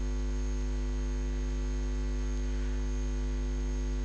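Steady low electrical mains hum with its overtones, unchanging throughout.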